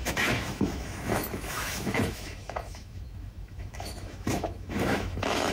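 A pony blowing out through its nose several times in short breathy bursts, the longest near the end, mixed with faint rustling.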